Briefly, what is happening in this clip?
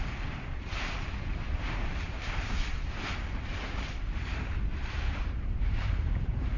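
Strong wind buffeting the microphone, with a low rumble, over choppy sea rushing and splashing against a small boat's hull in repeated short surges.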